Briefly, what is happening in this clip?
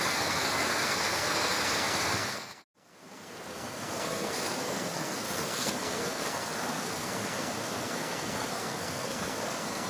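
Shallow river rushing over boulders in rapids: a loud, steady rush of water.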